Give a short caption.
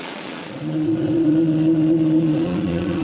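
Car engine and exhaust running at a steady drone, its pitch drifting slowly up and down.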